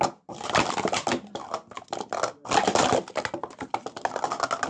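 Plastic Speed Stacks sport-stacking cups clattering as they are stacked up and down at speed on a mat: a dense, fast stream of light clicks and taps.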